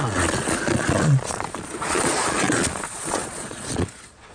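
A cardboard beer carton being torn open and rustled by hand, in irregular crackles and short clicks, with a brief bit of voice at the start.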